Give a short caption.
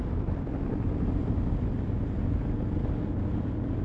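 Harley-Davidson Dyna Super Glide Custom's air-cooled V-twin running steadily at highway cruising speed, with wind rushing over the microphone.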